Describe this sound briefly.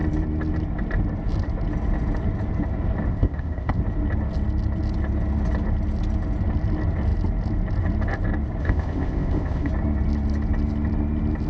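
Porsche 930 Turbo's air-cooled flat-six running at low revs while the car rolls slowly, heard from inside the cabin. Its pitch rises and falls a little, with many small clicks and rattles over it.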